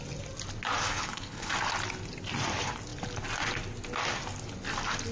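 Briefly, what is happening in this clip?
Raw chicken pieces being mixed by hand into a yogurt-and-spice marinade in a plastic bowl.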